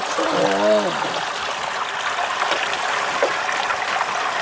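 Steady running water, with a short voiced sound from a person about half a second in and one sharp knock a little past three seconds.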